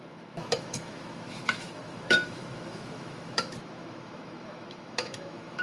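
Metal utensil clinking and tapping against dishware or cookware, about eight irregular knocks, the loudest a little past two seconds in with a short ring, over a steady background hiss.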